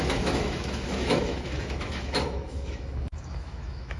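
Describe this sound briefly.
GE B40-8 locomotive running close past, its 16-cylinder diesel engine and steel wheels on the rail making a loud, steady noise.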